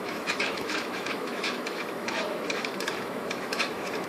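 Light irregular clicks and small scrapes of fingers undoing the finderscope mounting screws on a Celestron PowerSeeker 60AZ refractor tube, with small metal and plastic parts knocking against it.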